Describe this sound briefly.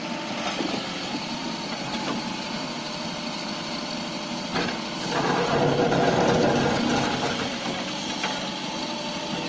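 Mahindra SX90 backhoe loader's diesel engine running under load, its note stepping up and down as the backhoe arm works. The bucket breaks up a brick wall.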